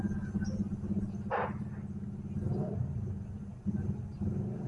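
A steady low engine rumble, like a motor running nearby. About one and a half seconds in, one short, loud squeak falls quickly in pitch.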